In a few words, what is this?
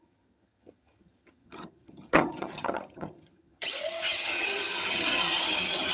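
power saw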